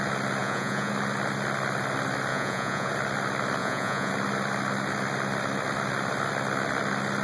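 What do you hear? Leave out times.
Lycoming R-680 nine-cylinder radial aircraft engine running on a test stand with its propeller turning.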